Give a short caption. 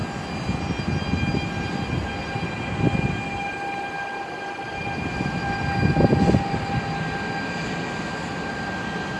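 A PKP Intercity Stadler FLIRT (ED160) electric multiple unit rolling past, its wheels rumbling on the rails.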